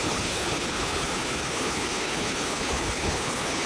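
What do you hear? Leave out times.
Waterfall cascading down a rocky cliff.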